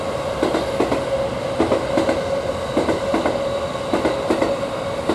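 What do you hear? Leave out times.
Electric express train passing at speed, its wheels clicking over the rail joints in irregular clusters above a steady whine.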